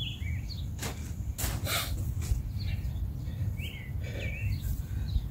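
Small birds chirping in short twittering phrases, near the start and again about three and a half seconds in, over a low steady outdoor rumble. A few brief rustles of nylon tent fabric and footsteps on grass, the loudest about one and a half seconds in and near the end.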